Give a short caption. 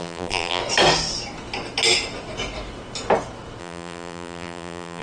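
Metal knives and forks clinking and scraping against plates as food is cut, in a handful of irregular sharp clinks.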